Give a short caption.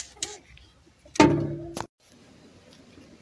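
Chickens calling.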